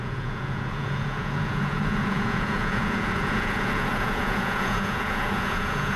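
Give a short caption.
Kawasaki Z1000SX's inline-four engine running under way on the road, its pitch sinking and climbing several times as the throttle is eased and opened through the bends, over a steady rush of wind and road noise.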